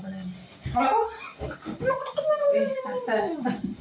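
A person's voice in short bursts, then a long whining call that slides down in pitch over about a second and a half near the end.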